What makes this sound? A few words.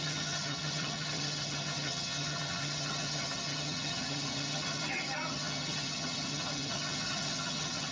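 threshing machine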